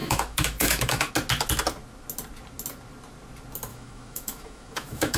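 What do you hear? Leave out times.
Typing on a computer keyboard: a quick run of keystrokes.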